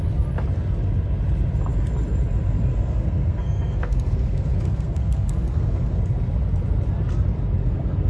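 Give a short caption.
Steady low outdoor rumble of background noise, with a few faint clicks and faint high chirps scattered through it.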